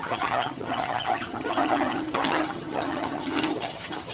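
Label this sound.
guinea pig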